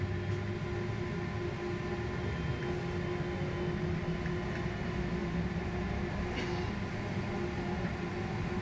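Inside a moving trolleybus: the electric traction drive hums steadily with several fixed tones over low road rumble.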